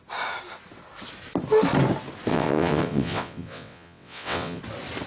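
Rustling, bumps and knocks of a person hurriedly rummaging through a bedroom, with sharp thunks like a drawer or door about one and a half and two and a half seconds in.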